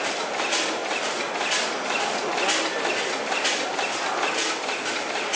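A slow-running steam engine, with a short hiss of exhaust steam about once a second over a steady mechanical clatter.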